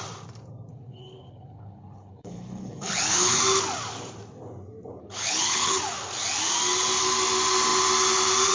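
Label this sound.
toy plane motor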